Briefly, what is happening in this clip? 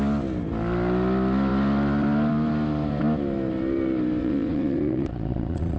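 Dirt bike engines revving up and easing off repeatedly, the pitch rising and falling.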